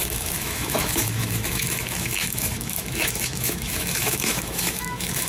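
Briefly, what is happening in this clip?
Hands crinkling and tearing a thin black plastic mailer bag wrapped around bubble wrap.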